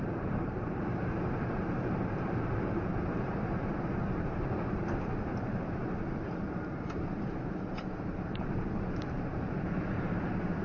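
Steady road and engine noise inside a moving vehicle, picked up by a dashcam, with a few faint ticks.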